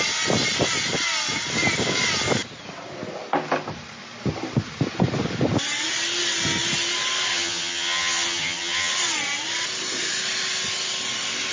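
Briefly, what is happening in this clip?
Handheld angle grinder with a sanding pad running against wood, its motor whine rising and falling in pitch as it is pressed and moved over the surface.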